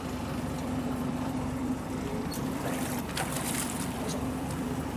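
A fishing boat's engine running steadily with a constant low hum. Brief splashing about two and a half to four seconds in, as a cod is pulled up at the boat's side and gaffed.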